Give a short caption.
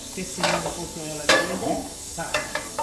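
Butter sizzling as it melts in a hot aluminium frying pan, with several sharp clinks of a utensil against the pan as it is stirred.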